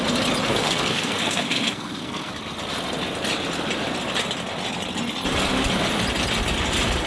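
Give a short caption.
Small engine of a kids' ride-on tractor running as it drives along a dirt track towing a steel plow.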